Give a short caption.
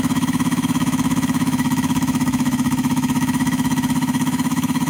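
Homemade 100cc five-cylinder four-stroke radial engine, built from a Saito FG60R3, running steadily at a constant speed while turning a 26×12 propeller.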